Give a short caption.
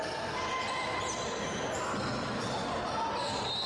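Gym sounds during a youth basketball game: sneakers squeaking on the hardwood court over indistinct chatter from players and spectators in a large, echoing hall.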